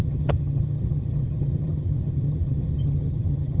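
Atlas V rocket in powered ascent, its RD-180 main engine and two solid rocket boosters burning, heard as a steady deep rumble. A single short click comes about half a second in.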